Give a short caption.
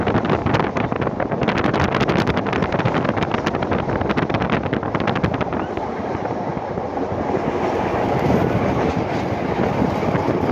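A train crossing a steel truss bridge, heard from aboard: a steady rumble and rattle of the wheels on the rails, dense with fine clicks.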